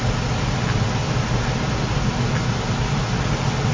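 Steady low hum with a faint even hiss: background room noise picked up by the narration microphone.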